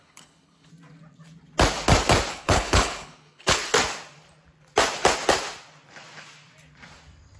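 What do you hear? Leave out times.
Pistol shots fired in quick pairs and short strings, each a sharp crack, in a series of bursts broken by brief pauses.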